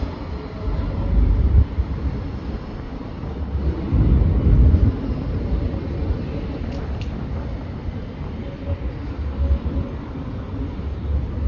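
Bombardier Flexity 2 street tram running along its track and pulling away, a continuous low rumble with swells of louder noise, amid street traffic.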